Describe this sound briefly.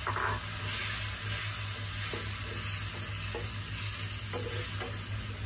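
Ground tomato sizzling in a hot non-stick wok with sautéed methi leaves, a wooden spatula scraping and knocking against the pan as it is stirred, over a steady low hum.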